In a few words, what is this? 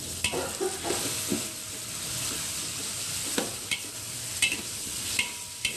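frying food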